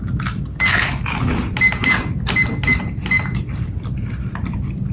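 Crunching of hot cheese puffs being chewed: a run of irregular short crunches that die away after about three and a half seconds.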